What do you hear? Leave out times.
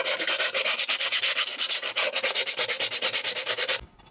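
A utility-knife blade scraping old dried gasket adhesive off the edge of a loudspeaker horn, in short, irregular strokes.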